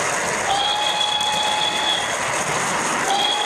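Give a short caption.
Rolling noise of an O gauge model train on garden-railway track, heard from on board the train. A high steady tone joins it.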